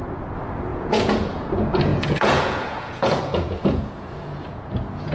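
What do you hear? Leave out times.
Wooden vertical stabilizer and rudder frame knocking and clattering against a wooden workbench as it is handled and laid down flat.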